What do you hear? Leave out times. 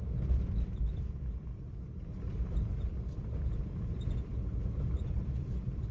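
Steady low rumble of a car driving on a rough asphalt road, heard from inside the cabin: engine and tyre noise, with a few faint clicks.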